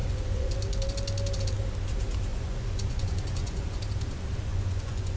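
A paintbrush working watercolour paint, its bristles scratching in several short runs of quick, light ticks.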